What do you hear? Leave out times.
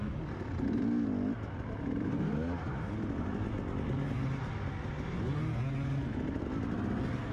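Dirt bike engines revving, their pitch rising and falling again and again as the bikes work a steep trail climb.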